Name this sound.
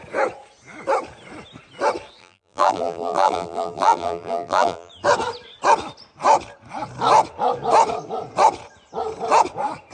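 dog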